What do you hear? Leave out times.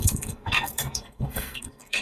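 Pomelo being peeled and torn apart by hand and chewed: irregular wet crackles and clicks of the juicy pulp and membranes.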